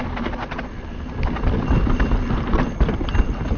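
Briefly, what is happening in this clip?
Mountain bike riding a dirt singletrack, heard from a camera on the bike or rider: wind rumble on the microphone, tyres on dirt, and the bike's rattles and clicks.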